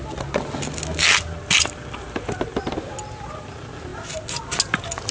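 Elephant foot yam being cut and scraped against a bonti blade. A run of small scrapes and clicks, with two loud, short rasping strokes about a second in.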